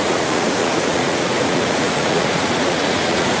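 Rushing water of a forest stream below a waterfall: a steady, even rush.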